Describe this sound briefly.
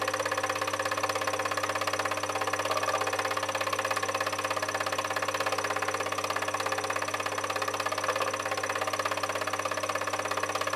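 Film projector running at a steady speed: an even mechanical whir with a constant hum underneath that does not change at all.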